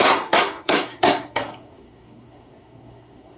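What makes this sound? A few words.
hand slapping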